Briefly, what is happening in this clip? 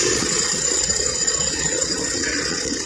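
Heavy machinery running steadily, with a thin, steady high whine above the mechanical noise.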